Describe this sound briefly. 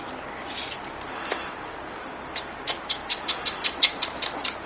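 Small sharp plastic clicks from the buttons and command dials of a Nikon D800 body and its battery grip being pressed and turned. A few scattered clicks come first.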